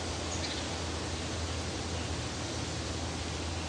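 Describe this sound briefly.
Outdoor ambience: a steady rushing background noise with scattered short bird chirps and calls.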